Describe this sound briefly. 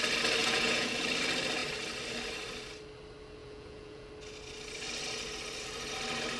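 Powermatic wood lathe running with a steady motor hum while a turning tool cuts into the spinning walnut bowl blank, hollowing the inside. There are several passes of cutting noise.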